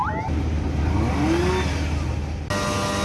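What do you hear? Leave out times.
Fire truck siren sounding a slow wail.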